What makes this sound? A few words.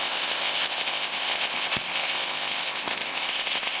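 welding arc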